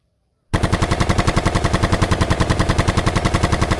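Automatic-rifle gunfire sound for a toy M4 being fired, a fast, even burst of about ten shots a second. It starts about a second in and cuts off abruptly just before the end.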